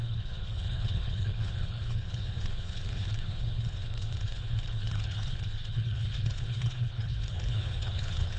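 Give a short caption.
A car driving steadily on asphalt: a continuous low engine drone with tyre and road noise, its pitch drifting gently up and down.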